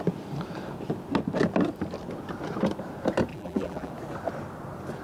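Black plastic cover of a rooftop Dometic heat pump being worked loose and lifted off its mounting: a run of irregular plastic clicks, snaps and knocks, the sharpest about one and a half seconds in.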